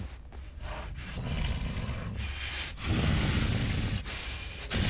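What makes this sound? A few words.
rumble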